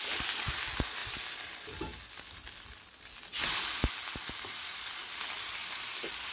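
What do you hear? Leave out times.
Chuck roast steak searing in hot oil in a stainless frying pan.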